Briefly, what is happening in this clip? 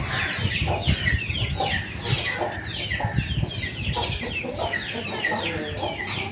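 Chickens clucking with a steady stream of high chirping calls throughout, and scattered light clicks and scrapes of a knife peeling potatoes on a wooden board.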